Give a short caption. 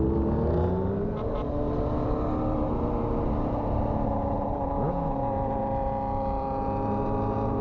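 Sport motorcycle engine running under way, its pitch rising and falling as the throttle is opened and eased.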